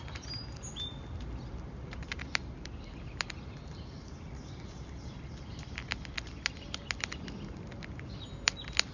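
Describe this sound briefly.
Gray squirrel crunching dried corn kernels: sharp clicks in scattered clusters.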